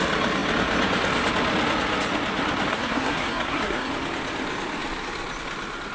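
Engine of a road-works machine running steadily with a dense, noisy rumble that fades away near the end.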